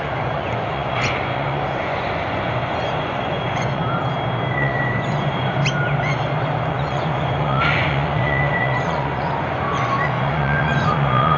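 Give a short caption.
Steam locomotive standing with a steady hiss and low rumble, a thin steady whine running through it, and short bird chirps now and then.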